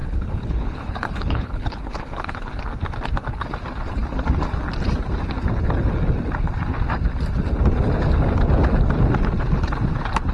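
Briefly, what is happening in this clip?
Mountain bike ridden along a rough dirt singletrack: wind rushing over the camera microphone, tyres crunching on gravel and the bike rattling over bumps, with many small clicks and knocks.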